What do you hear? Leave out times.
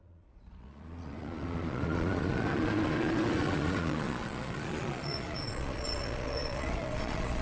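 Truck engine running.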